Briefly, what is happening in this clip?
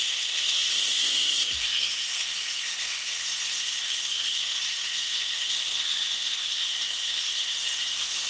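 Auldey Ray Stinger mini 4WD car's small electric motor and gear drive running flat out while the car is held in the hand: a steady high whine with a hissy, rattly edge. It sounds a bit rough.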